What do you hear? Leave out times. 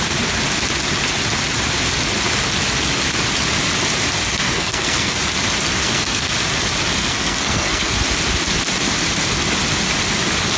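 Steady rain falling in a thunderstorm, with scattered sharp drop ticks close by.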